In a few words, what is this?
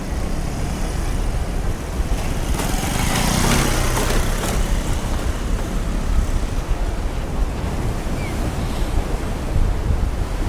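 ocean waves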